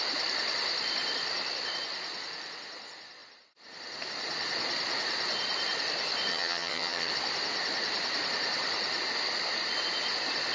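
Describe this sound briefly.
Steady chorus of chirping insects, a constant high-pitched trill over a background hiss.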